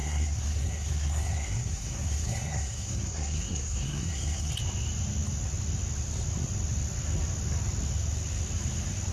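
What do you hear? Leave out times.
Outdoor ambience: a steady high insect drone over a low rumble.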